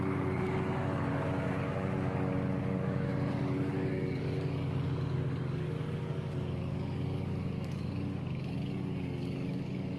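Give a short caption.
Toro 22-inch AWD Recycler walk-behind lawn mower running steadily as it mows grass.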